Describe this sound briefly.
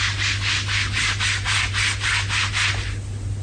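Hands rubbing briskly back and forth over a person's back through a sweatshirt hoodie.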